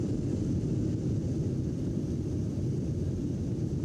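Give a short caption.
Jet airliner engines heard from inside the cabin during the takeoff run.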